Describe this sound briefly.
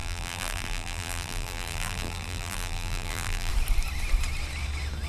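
Wind rumbling on the microphone.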